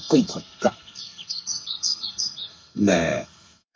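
Small birds chirping, a quick run of short, high calls lasting about two seconds between bits of speech.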